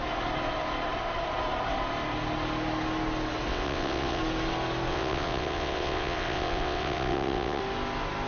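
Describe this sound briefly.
Chevrolet Corvette C7 Grand Sport's 6.2-litre V8, heard from inside the cabin at track pace.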